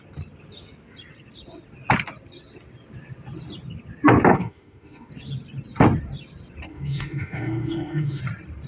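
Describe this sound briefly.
A few separate sharp knocks and clicks of a butcher's cleaver and knife working a beef cut on a wooden chopping stump.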